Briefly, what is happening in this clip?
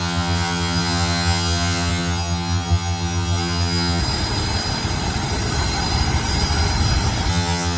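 KC-135R Stratotanker's four CFM56 (F108) turbofan jet engines running.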